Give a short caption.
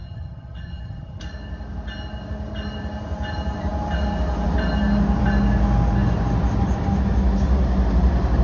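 Westbound BNSF manifest freight train approaching.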